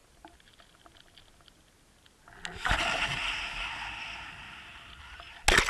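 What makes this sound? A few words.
water splash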